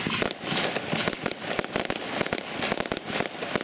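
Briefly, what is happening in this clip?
Fireworks display.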